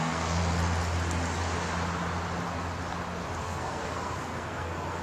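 Steady low motor hum under an even rushing noise; the higher of its hum tones drops out about three and a half seconds in.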